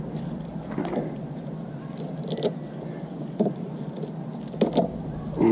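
Scattered sharp clicks and snaps of side cutters snipping zip ties and working at duct tape on a push mower's handle. The loudest pair comes about four and a half seconds in, then a short louder sound just before the end.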